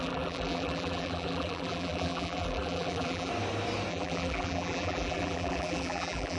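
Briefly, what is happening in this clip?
Hitachi hydraulic excavator's diesel engine running steadily as the machine digs soil and swings to load a dump truck.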